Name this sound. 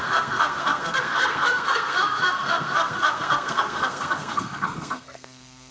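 laughter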